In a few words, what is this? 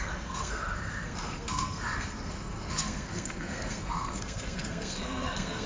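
crow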